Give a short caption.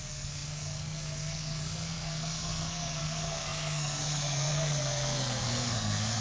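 Turbocharged diesel engine of a red International Harvester pulling tractor working flat out under the load of the pulling sled, with a loud turbo and exhaust hiss. The pitch sags as the engine bogs under the growing drag.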